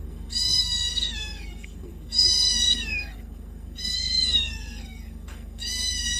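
Very young ginger kitten meowing over and over, a high call about every two seconds, each dropping in pitch at its end. A steady low hum of the car runs underneath.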